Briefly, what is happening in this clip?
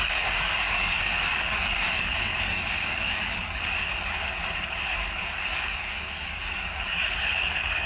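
Wind rushing over the microphone of a camera mounted on a moving motorcycle, with the motorcycle's engine and road noise underneath.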